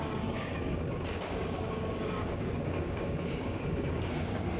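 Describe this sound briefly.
Metalworking machinery running steadily with a dense, even clatter, a few faint steady tones and a handful of sharp metal clinks scattered through it.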